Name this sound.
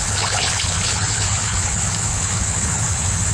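creek water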